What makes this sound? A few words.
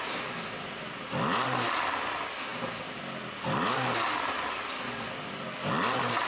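car exhaust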